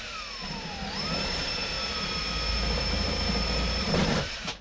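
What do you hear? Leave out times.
Cordless drill with a 3/16 in. bit boring holes through the sheet-steel breaker panel cover, running in separate bursts.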